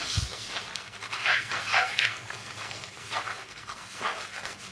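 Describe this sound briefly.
Hands scrubbing shampoo lather into wet hair and scalp: a wet, crackling foam noise in quick repeated strokes.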